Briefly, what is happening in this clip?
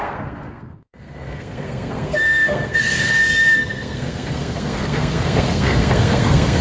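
Manx Electric Railway electric tramcars running on the line.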